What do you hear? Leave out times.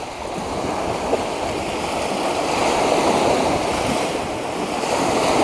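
Small sea waves breaking and washing up a sandy beach.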